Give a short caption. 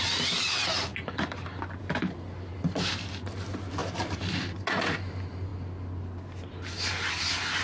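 Flour being handled and sprinkled onto a flour board: a sharp click.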